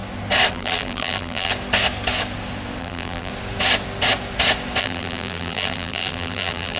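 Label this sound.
welder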